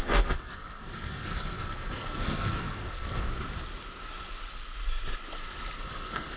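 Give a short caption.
Seawater lapping and sloshing around a stand-up paddleboard, with wind rumbling on an action camera's microphone.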